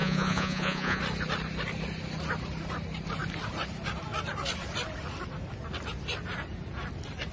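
A flock of gulls calling: many short, overlapping cries. A low steady hum runs under them for the first half and then fades out.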